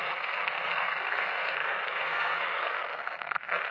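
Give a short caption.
Transistor radio's loudspeaker hissing with steady static, no station tuned in.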